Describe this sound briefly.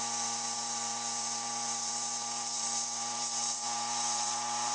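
Sandblasting cabinet in use: compressed air and abrasive hiss steadily from the blast nozzle against rusty stove parts, over a steady droning hum. The sound shifts slightly a few times as the shots change.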